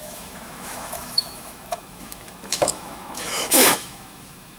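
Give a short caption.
Metal clunks and clinks of a hand tool and a 15 mm deep socket being worked on a diesel injector's nozzle cap in a steel bench vise.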